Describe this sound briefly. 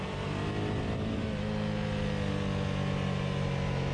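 Ducati ST sport-tourer's L-twin engine under way.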